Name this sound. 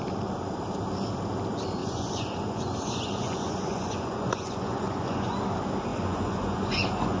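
monkey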